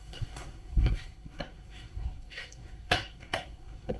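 Handling and moving-about noises: scattered clicks and knocks, with a dull thump about a second in. Among them, a wall light switch clicks off.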